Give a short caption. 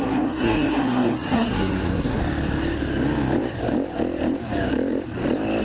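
Enduro motorcycle engine running hard on a dirt track, heard from on the bike, its revs rising and falling continually as the rider accelerates, shifts and backs off.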